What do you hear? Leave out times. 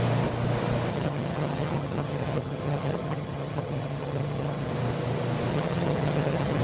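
Twin MerCruiser 7.4-litre MPI V8 inboard engines running steadily at speed with the boat up on plane, under a steady rush of wind and water.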